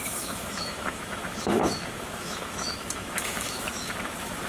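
Pot of soup simmering on a burner: a steady hiss with small scattered pops. A sharp double knock comes a little under two seconds in.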